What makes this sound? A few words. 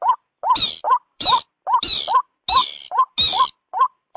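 rail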